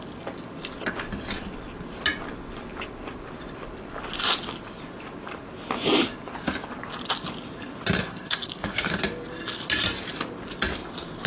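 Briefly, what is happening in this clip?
Close-miked eating: noodles being slurped and chewed, with a metal spoon clinking and scraping irregularly on a stainless steel tray.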